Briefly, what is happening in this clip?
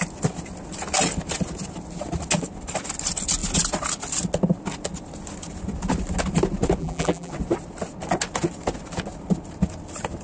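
Books, notebooks and small objects being handled and set down in a wooden drawer and a plastic tray: irregular knocks, taps and paper rustles.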